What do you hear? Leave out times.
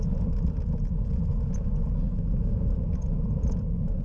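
Steady loud rumble of a cyclocross bike being ridden over rough off-road ground, with wind buffeting the microphone and small scattered rattles and knocks.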